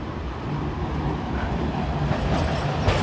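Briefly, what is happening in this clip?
Hiroden Green Mover LEX low-floor tram pulling away from the stop.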